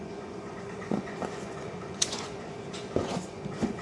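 Cardboard box and printed study books being handled: a scatter of short, light knocks and rustles, one just after a second in and several more in the second half, over a faint steady hum.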